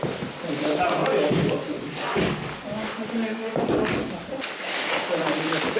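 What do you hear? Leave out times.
Boots and hands knocking on the wooden rungs of a ladder during a climb down a mine shaft: irregular knocks and thuds, with short, indistinct voice sounds in between.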